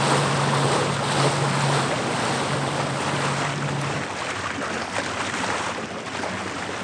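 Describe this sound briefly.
Motorboat running at speed under outboard power: a steady low engine drone over rushing water and wind on the microphone.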